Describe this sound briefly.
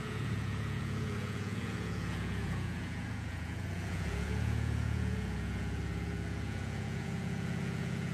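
The engine of a homemade radio-controlled mini crane runs steadily under load while the crane lifts a suspended trencher higher. Its note sags and recovers a few times, with a faint steady whine above it.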